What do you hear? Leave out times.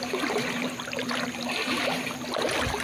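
Wading through shallow flood water by an orangutan and the person following it.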